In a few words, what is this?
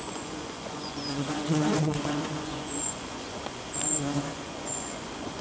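flying insect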